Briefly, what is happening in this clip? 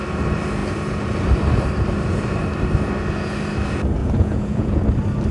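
An ambulance's engine idling close by, a loud, steady hum.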